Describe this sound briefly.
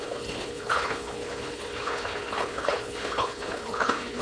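Border collie puppies making small squeaks and yips amid scuffling mouthing clicks.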